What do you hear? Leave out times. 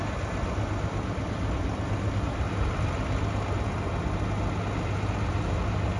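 Ford Cargo 0813 truck's diesel engine idling steadily, a low even hum.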